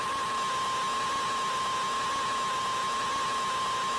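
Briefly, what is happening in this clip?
A man's scream stretched into one unbroken wail that never changes, a steady high pitch over a hissing, noisy wash.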